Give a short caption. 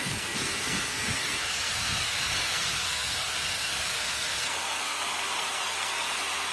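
A spinning abrasive wheel on a power tool grinds rust and scale off a steel axe head.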